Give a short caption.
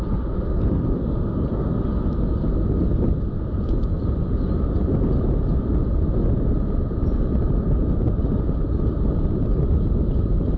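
Wind rushing and buffeting over the microphone while riding a Zooz electric bike, under a steady whine from its electric motor.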